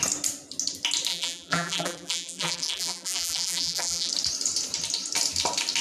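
Mustard seeds crackling and popping in hot oil in a stainless steel kadai, with scattered sharp pops and a frying sizzle that builds through the second half as the seeds begin to splutter.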